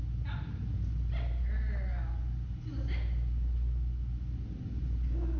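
A steady, loud low rumble with a few short words from a woman's voice over it.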